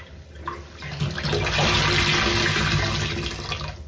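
A large kitchen sponge squeezed and wrung in a sink of soapy water: a few soft squelches, then water streams out of it and splashes into the sink for about three seconds, stopping just before the end.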